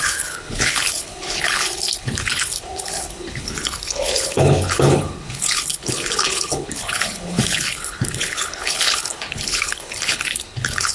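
Chicken pieces squished and turned by hand in a thick spice marinade in a glass bowl: irregular wet squelches and small clicks, with two louder knocks about four and a half seconds in.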